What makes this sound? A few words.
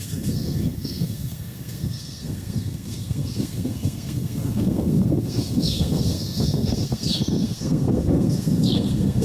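bird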